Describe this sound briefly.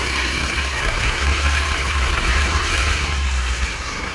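Go-kart engine running at speed under the driver.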